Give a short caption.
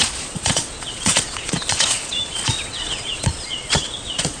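Fiskars X7 hatchet chopping branches off a fallen birch trunk.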